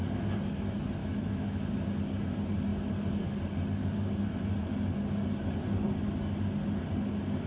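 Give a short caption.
Electric passenger train running steadily along the track, heard from inside the train: an even low rumble with a steady hum beneath it.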